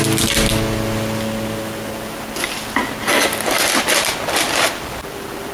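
Soft scrapes of a metal pie server under slices of blueberry pie on a baking tray, with parchment paper rustling as the pieces are moved. A brief stroke comes near the start, then a cluster of short scrapes and rustles from about two to four and a half seconds in.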